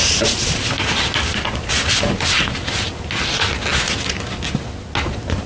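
Sheet of paper rustling and sliding as it is handled and folded by hand on a tabletop, in scattered soft bursts, with one sharp tick about four and a half seconds in.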